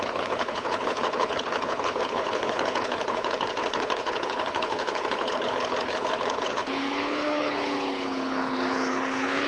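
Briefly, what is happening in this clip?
Modified four-wheel-drive pulling truck's engine held at high revs under load as it drags the sled.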